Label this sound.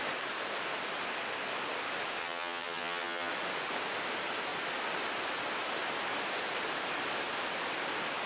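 waterfall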